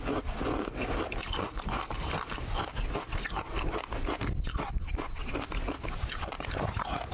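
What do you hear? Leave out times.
Ice frozen with basil seeds being crunched and chewed: a dense, continuous run of sharp cracks and crackles as the ice is bitten and ground between the teeth.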